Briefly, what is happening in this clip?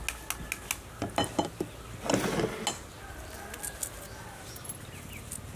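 A spoon tapping and clicking against a ceramic plate during eating.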